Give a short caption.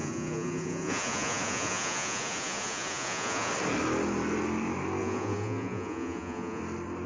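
Two vintage muscle-car drag racers launching at full throttle and accelerating down the strip. The engine pitch climbs and drops back several times as they shift through the gears.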